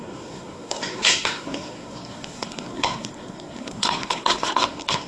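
A metal spoon stirring duck pieces in a thick marinade, clinking and scraping against the bowl: a few separate knocks, then a quick run of clicks from about three and a half seconds in.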